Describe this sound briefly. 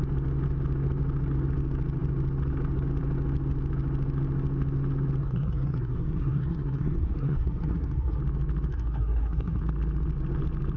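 Robinson R44 helicopter's engine and rotors heard from inside the cockpit.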